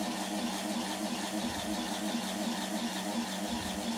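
Small fischertechnik electric motor running with a steady hum.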